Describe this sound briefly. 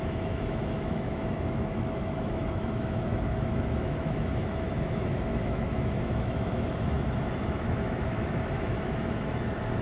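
A parked airliner's auxiliary power unit running steadily: a constant rushing noise with a single unchanging whine.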